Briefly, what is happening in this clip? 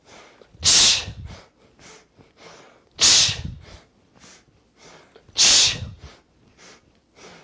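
A person doing three-part pranavayu breathing.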